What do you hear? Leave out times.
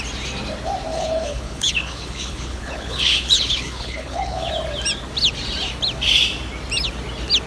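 Birds chirping: frequent short, high chirps.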